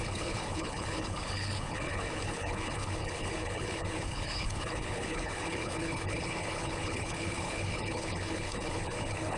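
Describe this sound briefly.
Steady mechanical whirring and rattling, with a constant hum, from the small vehicle the camera rides on as it rolls along at walking pace.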